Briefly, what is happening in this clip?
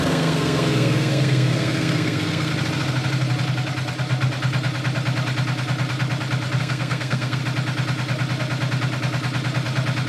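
A small stationary engine drives a meatball-dough mixer, running steadily at speed.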